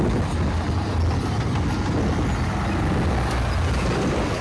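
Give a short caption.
Dump truck's diesel engine running steadily with a deep rumble while its raised tipper body unloads a load of sand.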